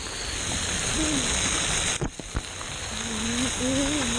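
Water from a pool play structure's jets and fountains spraying and splashing steadily onto a GoPro and the wearer, a continuous hiss. It cuts out briefly about two seconds in.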